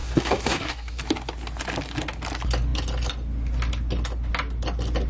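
Toiletries and small items being handled and set down on a bathroom counter: a quick run of light clicks, knocks and clatter.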